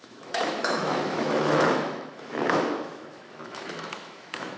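Several knocks and a scraping clatter of objects being handled and moved, with the loudest, longest noise in the first half.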